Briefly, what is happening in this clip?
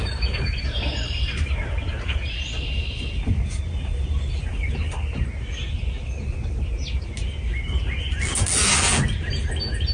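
Plastic zip ties being pulled tight around a wire basket rim.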